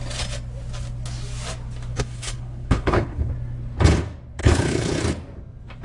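Metal tools and hardware clinking and clattering on a concrete floor, with a loud knock about four seconds in and a louder burst of noise just under a second long right after, over a steady low hum.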